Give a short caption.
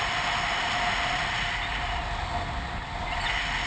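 Paramotor engine running steadily at a constant pitch, mixed with wind noise.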